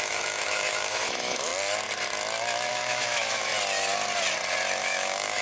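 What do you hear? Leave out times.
Takyo TK-2P earth auger's 52 cc single-cylinder two-stroke engine running hard as its 20 cm bit bores into very hard, stony soil.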